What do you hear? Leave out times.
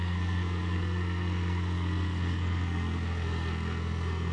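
Mahindra 3525 tractor's three-cylinder diesel engine running steadily under load while it drags a box blade through dirt.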